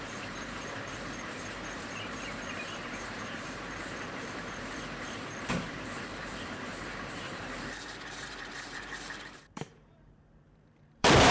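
A Humvee's engine runs steadily, with a short click about halfway. After a brief lull, a TOW anti-tank missile fires from the Humvee's M41 ITAS launcher with a sudden, very loud blast near the end, which dies away slowly.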